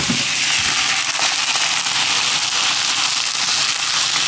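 Eggs and turkey fillet slices frying in butter in a nonstick pan, a steady sizzle with faint crackles. A brief click right at the start.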